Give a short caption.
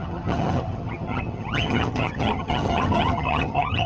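Guinea pigs wheeking.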